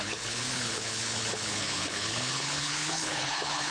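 A small petrol engine running, its pitch slowly dropping and rising again as the revs change.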